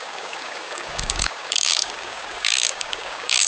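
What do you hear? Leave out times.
Clockwork sounds.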